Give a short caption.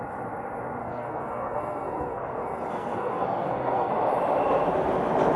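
TTC T1 subway train pulling into the station.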